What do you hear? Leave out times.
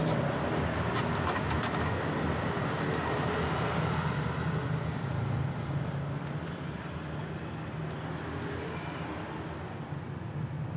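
Steady rumble of vehicle engines running.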